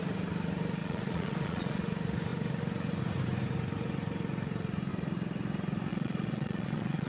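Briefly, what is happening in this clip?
Motorcycle engine running steadily at cruising speed while riding.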